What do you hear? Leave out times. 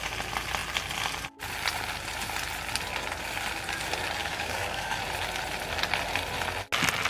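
Juices sizzling in a pan around a whole chicken over a wood fire.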